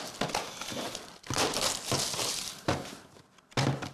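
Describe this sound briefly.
Trading card packs and boxes handled on a table: plastic wrappers crinkling, with clicks and light knocks in irregular bursts.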